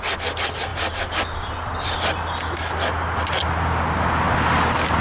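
Oregon 13-inch curved pruning hand saw cutting through a tree branch: quick, regular strokes of the blade rasping through the wood, several a second, for about two and a half seconds. After that a rushing noise builds steadily until the end.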